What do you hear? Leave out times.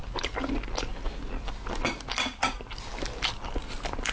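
Close-up crackling of eggshell as a boiled half-hatched egg is cracked and picked apart by hand: many small sharp cracks in quick, uneven succession, mixed with chewing.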